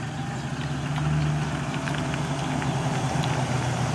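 Engine of a Chevrolet Silverado pickup idling close by, a steady low hum that grows slightly louder about a second in.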